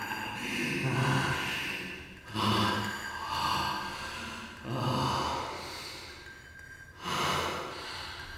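A man's heavy, gasping breaths, one every second or two, each starting sharply and trailing off in a long echo.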